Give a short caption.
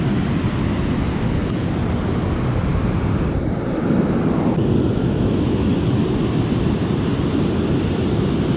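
Water pouring over a wide river spillway dam: a loud, steady rush of falling and churning water.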